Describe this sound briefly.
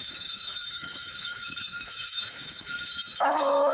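Hunting beagles baying in the brush.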